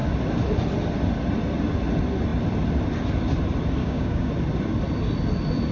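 ET2 electric multiple unit running, heard from inside the passenger car: a steady low rumble of wheels and car body on the track. A faint thin high tone comes in near the end.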